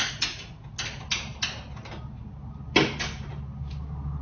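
Several sharp metal clicks at uneven intervals as a 13 mm socket and wrench turn nuts off the feed-roller bearing bolts of a stainless steel mat washer.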